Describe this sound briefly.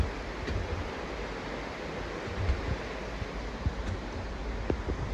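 Mountain creek rushing over rocks in small cascades.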